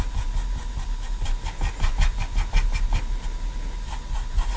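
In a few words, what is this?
paintbrush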